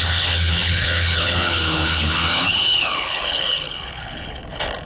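Cordless angle grinder grinding steel at a boom pivot pin. About three seconds in, the disc comes off the work and its whine rises, then falls as the grinder winds down. A short clack comes near the end.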